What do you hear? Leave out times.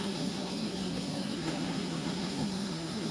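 An engine running steadily at idle.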